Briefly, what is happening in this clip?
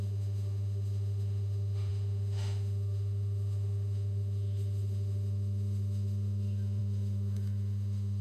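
Steady low electrical hum with a stack of overtones, unchanging throughout.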